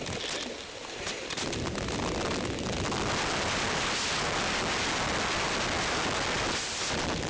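Heavy wind buffeting a camera microphone on a fast mountain-bike descent along a dirt trail, swelling to a loud, steady rush about one and a half seconds in, with a few sharp knocks and rattles from the rough ground near the start.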